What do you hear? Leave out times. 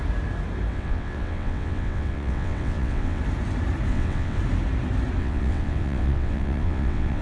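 Electric-hauled double-deck passenger train pulling slowly out past the platform.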